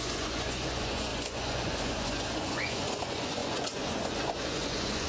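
Concrete mixer truck's diesel engine running steadily, with a constant rushing noise over it.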